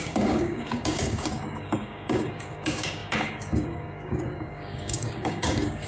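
Steel ladle stirring meat in boiling broth in an aluminium pot, clinking and knocking against the pot's sides in irregular strikes that die away near the end.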